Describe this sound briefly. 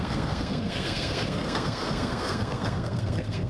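Wind buffeting the microphone: a steady, loud low rumble with hiss over it.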